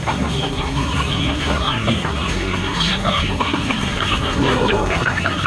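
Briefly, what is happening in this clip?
A large flock of Zampen native chickens clucking and calling around a feed bucket.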